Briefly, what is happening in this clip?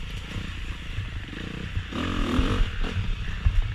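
Dirt bike engine revving up and down as the bike is ridden hard over a rough trail, with clattering and wind buffeting on the bike-mounted microphone.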